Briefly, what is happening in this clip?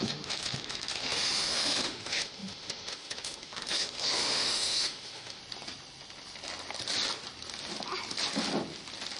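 Gift wrapping paper crinkling and tearing as it is pulled off a wrapped box by hand, in many short, irregular rustles and rips.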